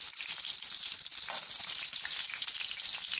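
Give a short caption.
Breaded pineapple pieces frying in hot oil in a steel pan: a steady crackling sizzle, with a few light clicks from a metal spoon turning them.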